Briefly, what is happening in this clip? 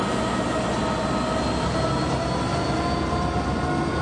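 NSW 82 class diesel-electric locomotives, with EMD two-stroke diesel engines, working past at close range on a coal train. It is a loud, steady multi-tone engine note that rises a little in pitch now and then.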